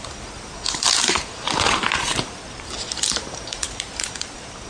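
Clear plastic binder sleeve pages crinkling and crackling as they are handled and turned, in several short bursts followed by a few light clicks.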